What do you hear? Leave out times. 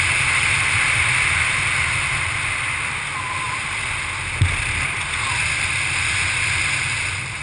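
Airflow rushing over a paraglider's harness-mounted camera microphone in flight: a steady low wind rumble with a hiss over it. A few sharp knocks stand out.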